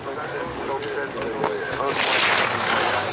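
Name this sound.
skis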